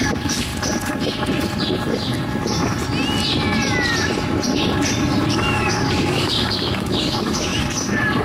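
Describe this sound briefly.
Small kitten mewing faintly, several short high calls.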